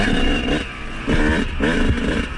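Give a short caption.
Yamaha YZ125 two-stroke single-cylinder dirt bike engine under riding load, its revs rising and falling repeatedly with the throttle, about half a dozen quick climbs in pitch.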